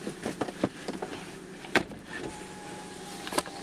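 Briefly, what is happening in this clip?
Christ rollover car wash running, heard from inside the car as its brush gantry approaches. A steady machine hum.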